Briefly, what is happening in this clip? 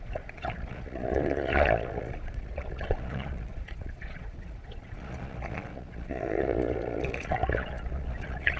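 Muffled water sloshing and gurgling around a GoPro's waterproof housing just under the surface while snorkelling.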